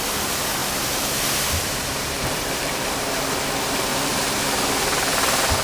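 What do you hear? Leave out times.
Large plaza fountain's vertical water jets spraying up and splashing back into the basin.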